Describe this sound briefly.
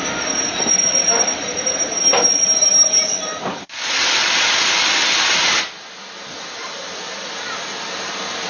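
Steam train rolling slowly.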